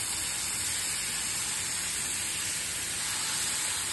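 Chicken breasts frying in a little oil in a nonstick pan, a steady sizzling hiss.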